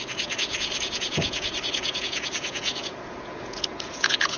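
Toothbrush bristles scrubbing a dog's teeth in quick back-and-forth strokes, pausing briefly about three seconds in, then a few more scrapes.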